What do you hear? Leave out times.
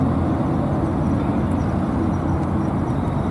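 A cat eating dry kibble from a plastic tray, over a steady low rumble of background noise.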